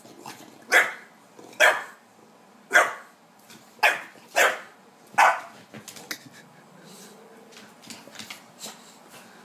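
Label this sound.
dog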